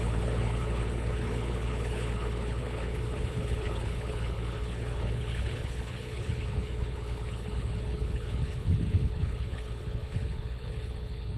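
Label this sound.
tractor engine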